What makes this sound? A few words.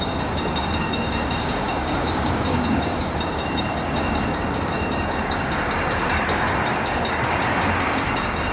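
diesel locomotive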